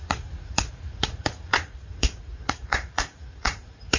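Hands clapping a rhythm of quarter and eighth notes at a steady pulse of about two beats a second. Single claps alternate with pairs of quicker claps, about a dozen sharp claps in all.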